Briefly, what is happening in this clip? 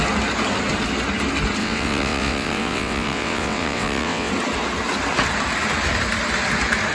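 HO-scale model freight train running on layout track: small electric motors whirring, with a fast patter of wheels clicking over the rail joints.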